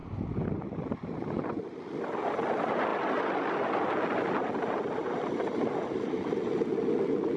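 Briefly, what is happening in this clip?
Wind rushing over a microphone held out of a moving pickup's window as it drives on a dirt road.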